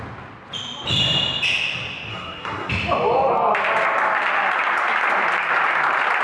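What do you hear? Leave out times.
A squash rally in an echoing court.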